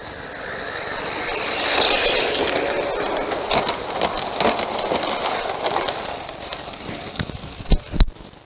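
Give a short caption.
Loud steady hiss from a small camera's microphone, with a model garden-railway train rolling past it close to the track.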